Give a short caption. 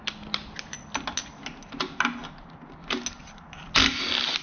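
Hand tools and a socket ratchet clicking and clattering while the timing chain tensioner bolts are taken off a Honda L15B7 engine.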